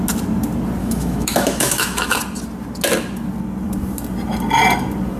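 Kitchen items being handled and moved on a counter and stovetop: a few scattered clicks and knocks of containers and cookware, over a steady low hum.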